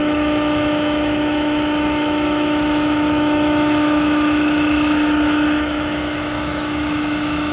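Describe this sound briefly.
Vertical hydraulic clothing baler's electric motor and hydraulic pump running with a steady hum.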